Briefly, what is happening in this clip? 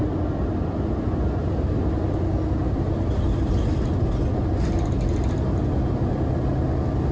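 Onboard a 2012 New Flyer D60LFR articulated diesel bus cruising at speed: its Cummins ISL9 engine and Allison B500R automatic transmission run steadily under road and tyre noise.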